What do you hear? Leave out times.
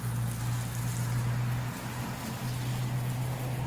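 Water from a garden hose spray nozzle showering onto leafy plants and soil, an even hiss of falling spray, over a steady low hum.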